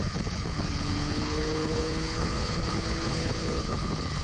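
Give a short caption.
MV Agusta F3 675's inline three-cylinder engine running under way, mixed with heavy wind noise on the bike-mounted microphone.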